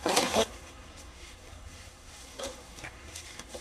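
A brief rustling scrape of hands working at a potted plant near the start, then a fainter rustle a couple of seconds later, over low room hum.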